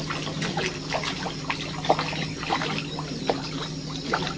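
Small waves lapping and trickling against a rocky lakeshore, a run of irregular little splashes and clicks, over a steady low hum.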